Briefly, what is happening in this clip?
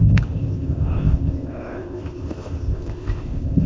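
Wind rumbling on the microphone.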